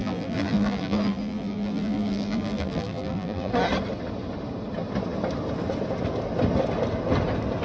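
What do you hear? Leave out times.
A heavy machine's engine running steadily while it breaks up wood.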